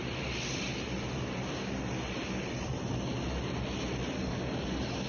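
Twin-engine turboprop airliner taxiing, its engines and propellers running steadily with a low hum under a broad rushing noise.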